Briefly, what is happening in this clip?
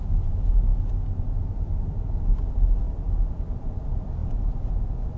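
Low, steady cabin rumble of a Mercedes-Benz S580 driving: road and drivetrain noise heard from inside the car.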